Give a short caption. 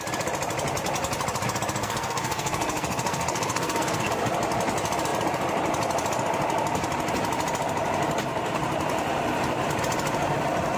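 Rail skate (a small rail trolley) running along old railway track, a loud, steady, rapid rattling clatter of the cart and its wheels on the rails.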